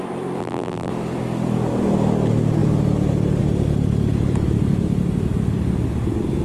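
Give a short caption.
Vehicle engine running under load.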